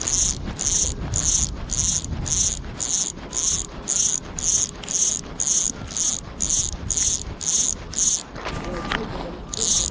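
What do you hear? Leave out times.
Fly line being stripped in by hand through the rod rings on a fly rod.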